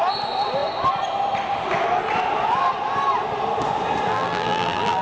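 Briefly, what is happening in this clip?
Indoor handball play: the ball bouncing on the court and sneakers squeaking in short chirps on the floor, over the echoing chatter and shouts of spectators in the gym.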